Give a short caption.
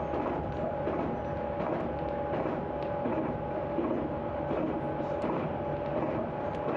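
Aizu Railway 6050 series electric train running at speed, heard inside the passenger car: a steady rumble of wheels on rail with two steady tones held throughout and scattered light clicks and rattles.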